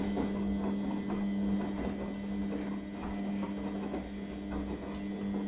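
Grundig front-loading washing machine running its main wash: a steady motor hum with irregular soft knocks and clicks as the drum tumbles the laundry.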